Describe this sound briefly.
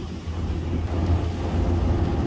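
Engine of a moving road vehicle running steadily at cruising speed, with road and wind noise, heard from on board.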